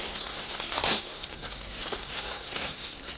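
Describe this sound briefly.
Plastic mailing bag crinkling and rustling as it is handled and opened, with sharp crackles throughout.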